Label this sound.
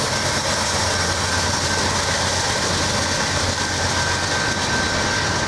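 freight train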